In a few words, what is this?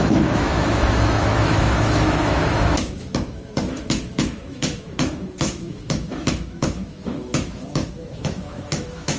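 knocking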